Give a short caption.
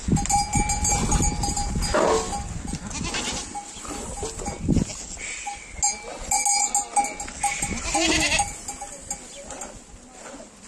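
Bells on a herd of goats clinking on and off, with goats bleating briefly a couple of times.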